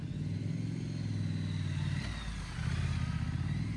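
Triumph Street Scrambler's 900 cc parallel-twin engine running through its high-mounted exhaust as the motorcycle rides up at low speed. The throttle eases slightly about halfway through, then opens again and the engine gets louder.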